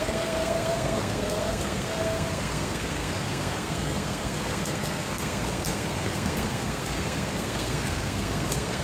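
Steady rain falling on paving, with a few sharp drop ticks standing out in the second half.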